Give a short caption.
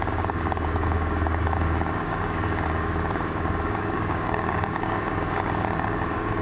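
Grumman Tiger's four-cylinder Lycoming engine and propeller at takeoff power, a loud steady drone through the takeoff roll and climb-out.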